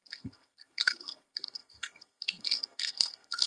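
A person chewing a mouthful of rice and fish eaten by hand, very close to the microphone: wet, clicky mouth sounds in quick clusters, thickening toward the end.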